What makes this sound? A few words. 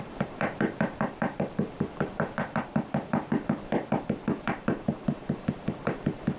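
paintbrush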